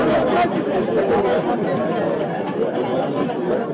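Speech amid crowd chatter: a man talking while several other voices talk over one another.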